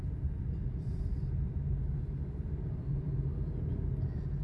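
Steady low rumble of a moving car's engine and tyres on the road.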